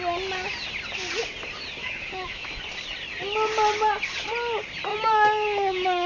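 A flock of Giriraja chickens calling: drawn-out, wavering calls, coming several in a row from about three and a half seconds in, over a constant chatter of high peeps.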